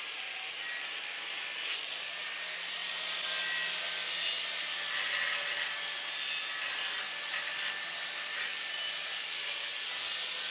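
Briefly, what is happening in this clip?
Angle grinder running steadily under load, its disc grinding along the edge of a sheet-metal cover: a loud rasping grind with a high whine over it, and a few brief knocks as the disc catches the metal.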